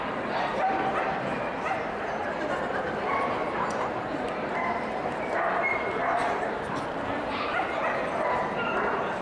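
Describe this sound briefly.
Dogs barking and yipping over the steady chatter of a crowd.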